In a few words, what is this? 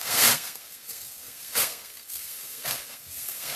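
straw sack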